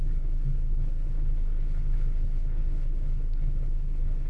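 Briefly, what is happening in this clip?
A stationary sports car's engine idling steadily, a low, even rumble.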